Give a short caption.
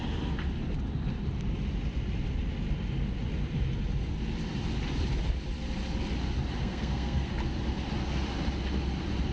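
A car driving with wind buffeting the microphone at an open window over a steady low road rumble.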